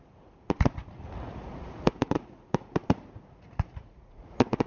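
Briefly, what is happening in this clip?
Aerial firework shells bursting during a pyrotechnic display.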